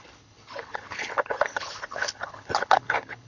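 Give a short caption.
Plastic toy construction vehicles scraped and pushed over loose gravel and dry dirt, giving irregular crunches, scrapes and small clicks of stones.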